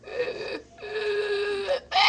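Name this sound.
scream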